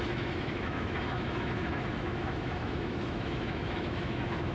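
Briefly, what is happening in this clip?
Steady mechanical rumble with a constant low hum, from industrial machinery running nearby.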